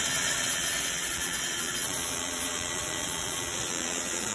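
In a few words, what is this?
belt grinder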